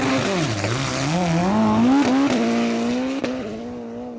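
Drag-racing car launching off the start line: the engine revs dip at the launch, then climb through first gear. There is a gear change about two seconds in, and the engine note holds and fades as the car pulls away down the strip.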